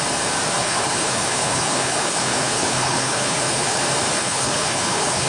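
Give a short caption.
Pink noise test signal played through a loudspeaker for a real-time analyser measurement: a steady, even hiss with no change.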